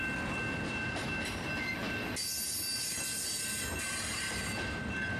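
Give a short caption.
Double-stack intermodal freight train rolling past close by: a steady rumble and rattle of the well cars over the rails, with a continuous high-pitched squeal and a few short bursts of hiss.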